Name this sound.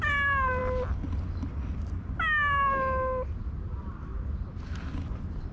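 cat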